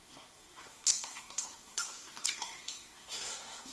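Close-up wet chewing of a mouthful of chewy rice cakes and fish cake: a scatter of short, moist clicks and smacks from the mouth.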